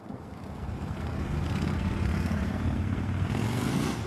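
Harley-Davidson Sportster XL 1200 Forty-Eight V-twin running through a loud exhaust, growing steadily louder as it revs. Police stop the bike moments later for being much too loud, which they put down to the exhaust.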